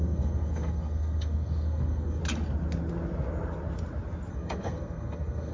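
A few light clicks and taps from a test light and its wire being handled around an engine bay, over a steady low hum.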